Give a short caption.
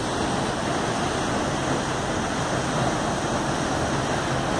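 Steady rush of water from a waterfall and the shallow rapids below it, an even hiss with no change in level.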